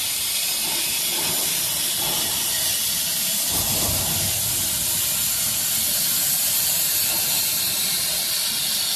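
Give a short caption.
Fiber laser cutting head hissing steadily as the 3 kW laser and its assist-gas jet cut through 18 mm carbon steel plate.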